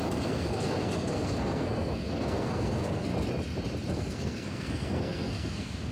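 A BNSF double-stack intermodal train's container cars roll past close by. The steel wheels on the rail make a loud, steady rumble, with a few sharper clacks mixed in.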